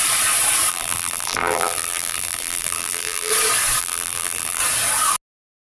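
Food sizzling in a frying pan over a gas flame: a steady crackling hiss with one brief louder burst about one and a half seconds in, cutting off suddenly near the end.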